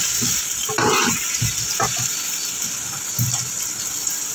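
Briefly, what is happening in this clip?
Sliced onions sizzling in melted butter in a frying pan while a slotted metal spoon stirs them, knocking and scraping against the pan several times.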